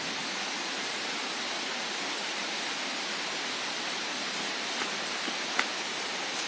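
Steady, even hiss, with a few faint clicks late on and one sharper click about five and a half seconds in.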